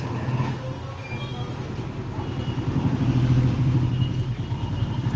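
A motor vehicle's engine running with a low, steady rumble that grows louder around the middle.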